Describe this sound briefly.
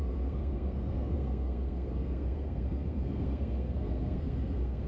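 Steady, unbroken drone of a high-wing light aircraft's engine and propeller in level flight.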